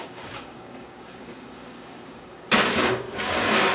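A skillet of cornbread batter being slid onto a metal oven rack: a sudden scraping of metal on metal that starts near the end and lasts about a second, with a short break in the middle.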